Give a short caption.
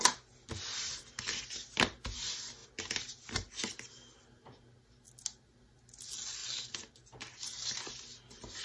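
Double-sided tape being pulled and torn from its roll and pressed onto a leather strap: faint peeling and tearing with light ticks and rustling as the strap is handled.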